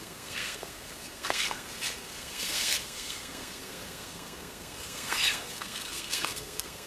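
Scattered faint rustles and light taps of a snow Bengal kitten moving about on a wooden floor, with a brief louder sound about five and a half seconds in and a few sharp ticks near the end.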